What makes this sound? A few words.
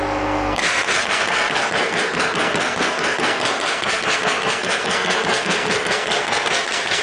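stapler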